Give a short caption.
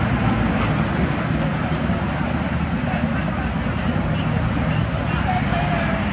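Road traffic on a street, a steady rumble of passing vehicles.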